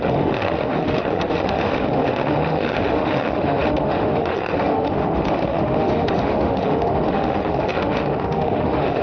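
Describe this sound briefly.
Wind rushing over the microphone of an action camera mounted on a road bike, with the bike's tyres running on asphalt.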